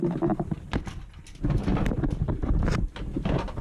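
Handling noise from a camera being picked up and carried: a low rumble of rubbing on the microphone, broken by repeated knocks, with a sharp one about a second in.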